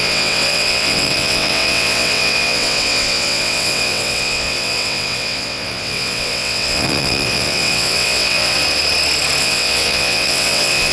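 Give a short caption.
Art-Tech UFO, a battery-powered four-channel coaxial RC helicopter in a disc-shaped plastic and foam shell, in flight: a steady high whine from its motors and rotors, its pitch dipping a little now and then with the flying.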